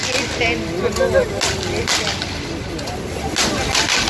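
Firecrackers going off in the street: about five sharp, separate cracks spread across a few seconds, with crowd voices behind them.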